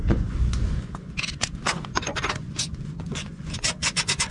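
Ratchet wrench clicking while a spark plug is being loosened from a Honda VTX 1300S cylinder head. A few scattered clicks come first, then quick, even clicking near the end.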